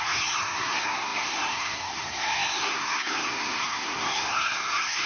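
Several drone-soccer ball drones (quadcopters in spherical cages) flying at once: a loud, overlapping buzz of propellers whose pitches keep sliding up and down as the drones speed up, brake and turn.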